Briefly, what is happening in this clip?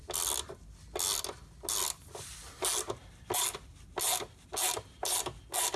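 Ratchet wrench with a T30 bit backing out the inspection bolt on the battery pack's drain pan.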